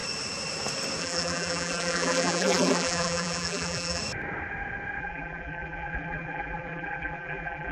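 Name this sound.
drone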